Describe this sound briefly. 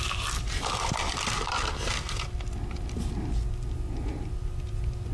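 Plastic packaging crinkling as small hardware parts are handled.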